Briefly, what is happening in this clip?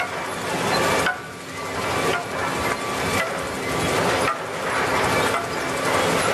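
Planer mill lumber line running: a steady machinery hum with a faint higher whine, under frequent irregular wooden clacks and knocks as boards move along and drop onto chain conveyors.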